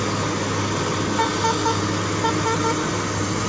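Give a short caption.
Heavy diesel engine of a large Caterpillar hydraulic excavator running steadily under working load, a deep even drone.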